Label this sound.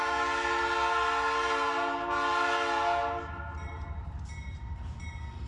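locomotive horn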